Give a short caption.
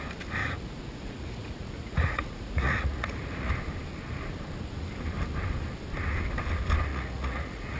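Scattered muffled clicks and knocks with patches of scraping, from ski gear (skis, poles, boots) being shifted and handled close to a helmet camera.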